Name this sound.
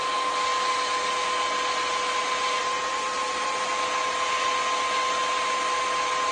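belt sander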